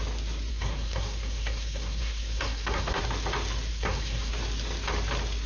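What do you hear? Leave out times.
Spinach sizzling as it wilts in a hot frying pan, with a steady hiss.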